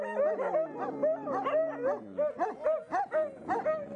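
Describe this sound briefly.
Several dogs howling together in a chorus: many short, wavering, yipping cries overlapping one another.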